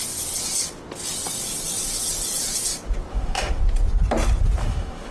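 Aerosol can of Sennelier D'Artigny oil pastel fixative spraying in two long hissing bursts with a short break between them. After about three seconds come low thumps and rumbling.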